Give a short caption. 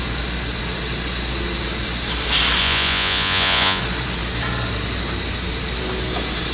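Refrigerant hose being purged: system pressure pushing air and refrigerant out through a cracked-open fitting at the recovery cylinder, as a steady hiss.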